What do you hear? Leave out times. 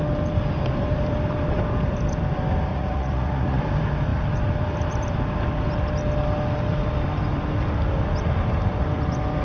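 Fishing cutter's diesel engine running steadily as the boat passes, with wind and water noise.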